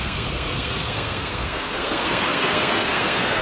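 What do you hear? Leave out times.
Small waves breaking and washing up a sandy beach, with wind buffeting the microphone.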